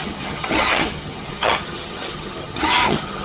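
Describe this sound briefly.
Epson SX405 inkjet printer running its initial ink-charging cycle: the print-head carriage shuttles and small motors whir in short, irregular bursts.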